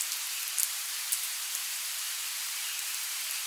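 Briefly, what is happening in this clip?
Light rain falling steadily: an even hiss with many scattered sharp drop ticks.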